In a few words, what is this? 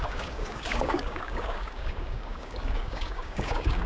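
river rapids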